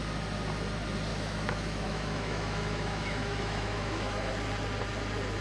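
Steady low hum with a constant hiss over it, and a single faint click about a second in.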